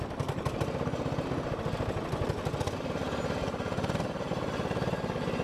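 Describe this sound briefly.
Go-kart's small single-cylinder engine running steadily, its pitch wavering slightly.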